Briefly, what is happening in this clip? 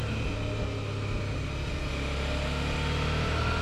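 Suzuki V-Strom 650 XT's V-twin engine under way, its pitch rising and falling with the throttle.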